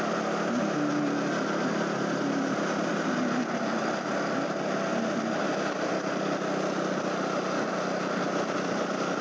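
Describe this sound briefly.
KTM RC 200 single-cylinder engine running on the move, mixed with steady wind and road noise, heard through a headset mic inside the rider's helmet.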